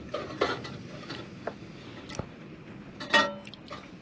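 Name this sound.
rain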